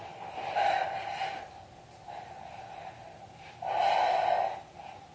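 Two faint, short breaths, one about half a second in and one near the end, from a woman exercising.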